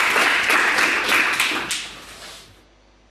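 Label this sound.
applause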